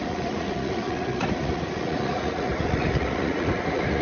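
Steady whir of the inverter cabinet's small exhaust fans, running on the inverter's 220 V output, with a faint steady tone under it. A light click comes about one and a half seconds in.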